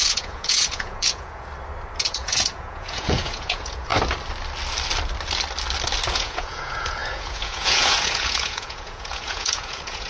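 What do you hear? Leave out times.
Ratchet wrench clicking in repeated short strokes as it winds off the freshly loosened oil filter housing cap.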